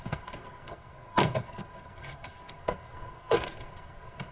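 Plastic retaining clips of a Chevy Silverado's rear door trim panel popping loose as the panel is pulled off by hand. There are two loud sharp pops about two seconds apart, with smaller clicks and knocks between.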